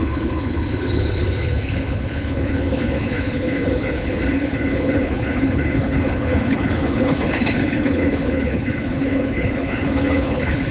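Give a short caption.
Union Pacific GE freight locomotives (an ET44AC leading) sound their multi-chime horn in several blasts while approaching.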